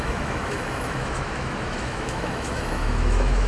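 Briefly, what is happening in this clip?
Street traffic noise.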